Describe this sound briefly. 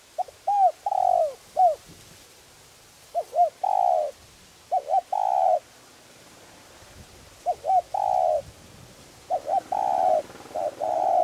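Spotted dove cooing: a few short groups of two or three coos.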